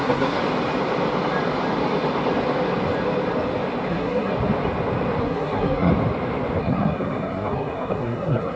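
A freight train hauled by Class 66 diesel locomotives moving away down the line. The sound of engine and wheels on rail fades, then holds at a low level.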